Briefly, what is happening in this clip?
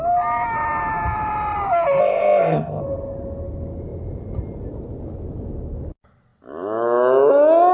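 Black-and-white ruffed lemurs calling: a run of loud, drawn-out wailing calls that bend up and down in pitch.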